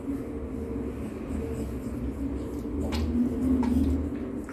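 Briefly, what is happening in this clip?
A steady low hum in a small room, with a few faint rustles and soft clicks as a long-haired dog's fur is rubbed on a tiled floor.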